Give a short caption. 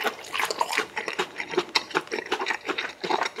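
Close-miked eating of spicy instant ramen noodles in broth: wet chewing and mouth clicks, with several loud slurps of noodles.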